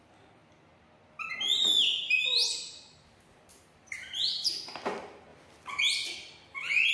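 Baby macaques giving a string of loud, high-pitched squealing calls, about one a second, starting about a second in, as they reach for a peeled quail egg, food-begging calls.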